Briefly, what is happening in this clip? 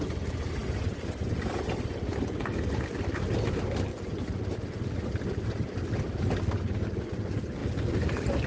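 Steady low rumble of wind buffeting a phone's microphone while travelling along a road, with vehicle and road noise.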